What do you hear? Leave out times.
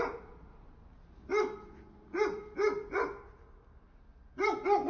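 A dog barking over and over, sometimes a single bark and sometimes a quick run of two to four barks, with short pauses between.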